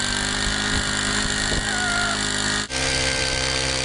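Small engine of a gas-powered ice auger running steadily at throttle as it bores into the lake ice. The sound breaks off briefly about three seconds in, then the engine runs on steadily again.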